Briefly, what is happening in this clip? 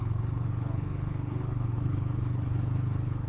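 Small motorcycle engine running while being ridden slowly.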